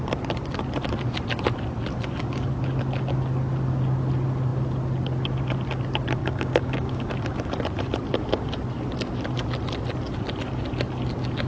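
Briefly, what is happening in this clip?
North American beaver chewing leaves, runs of quick, irregular crunching clicks from its teeth, over a steady low hum in the background.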